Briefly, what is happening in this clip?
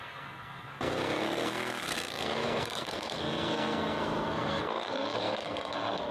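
Audi RS6 Avant's twin-turbo V8 accelerating hard, its pitch climbing through the revs.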